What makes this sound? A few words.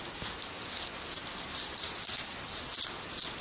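wrapper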